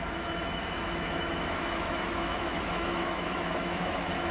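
Class 66 diesel-electric freight locomotive's two-stroke V12 diesel engine running as it slowly passes on a freight train, a steady drone that grows slightly louder as it draws near.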